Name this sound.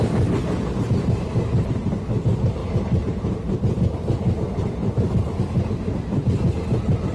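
passenger train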